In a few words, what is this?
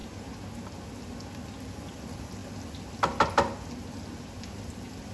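spoon and pan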